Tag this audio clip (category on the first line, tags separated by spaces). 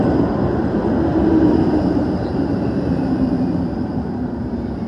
Sound effects > Vehicles
city Tram urban